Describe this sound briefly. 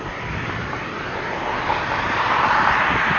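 A vehicle approaching along the highway, its road noise swelling steadily as it nears.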